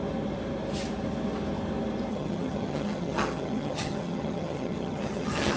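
A steady indoor machine hum, like a kitchen fan or appliance, under a few short rustles and scrapes of hands working in a bowl of food, the longest just before the end.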